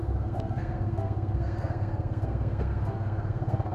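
Small motor scooter engine idling steadily with an even, rapid pulse.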